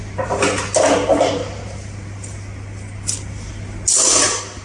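Stiff conveyor belting with a stitched-on profile being pulled out from under the heavy sewing machine's presser foot and handled: a few clattering knocks about a second in, a click, then a brief rustling scrape near the end. A low steady hum runs underneath.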